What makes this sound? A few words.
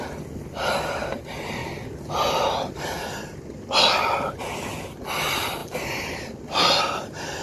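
breathing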